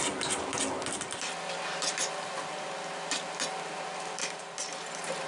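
Battered banana pieces deep-frying in a wok of hot oil, heard faintly as scattered crackles and pops, with light clicks from a wire strainer stirring and lifting them in the steel wok.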